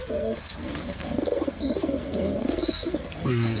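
Domestic pigeons cooing in a loft: repeated low, wavering coos, several overlapping, all through.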